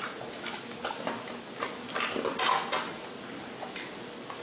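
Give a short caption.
Cocker spaniel crunching an ice cube, in three bouts of quick, crisp crunches.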